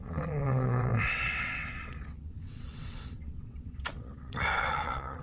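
A man's short "hmm", falling in pitch, followed by breathy exhales, with one faint click between the breaths.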